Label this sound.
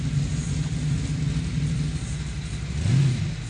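car engine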